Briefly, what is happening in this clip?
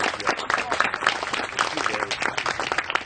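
Audience applauding: many hands clapping densely.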